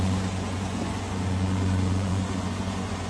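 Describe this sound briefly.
Kubota rice combine harvester's diesel engine and threshing machinery running with a steady hum as it harvests.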